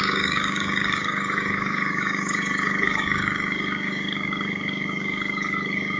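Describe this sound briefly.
Pumpboat engine running steadily under way.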